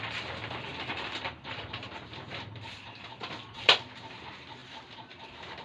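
Large sheets of chart paper being handled and rustled, with one sharp snap about four seconds in.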